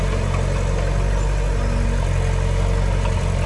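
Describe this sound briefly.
Heavy diesel engine of earthmoving machinery running steadily at an even pitch.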